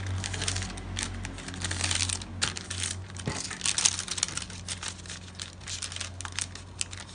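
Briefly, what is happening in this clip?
Thin translucent wrapping paper crinkling and rustling with many irregular crackles as it is folded by hand around a small card.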